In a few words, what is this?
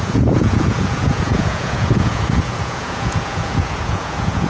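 wind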